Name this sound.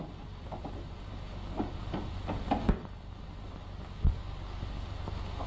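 aircraft engine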